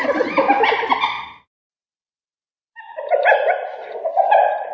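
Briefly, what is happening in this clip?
African wild dog calling.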